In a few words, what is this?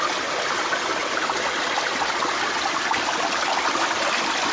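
river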